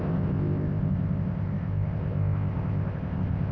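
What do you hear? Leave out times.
Heavy truck diesel engines running as a slow convoy rolls along a road with other traffic.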